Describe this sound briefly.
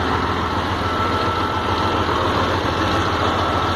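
Scania 114 truck's 11-litre straight-six diesel idling steadily, with a steady high whine above the engine note.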